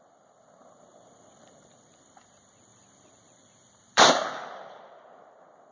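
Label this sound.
rifle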